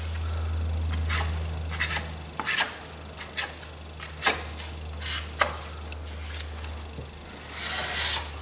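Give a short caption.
Wide spreader scraping body filler across a car's rear quarter panel: scattered short scrapes and taps.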